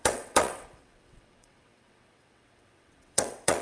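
Hammer striking a steel rivet set to flare a semi-tubular rivet on a steel bench block: three quick metallic blows, a pause of nearly three seconds, then three more.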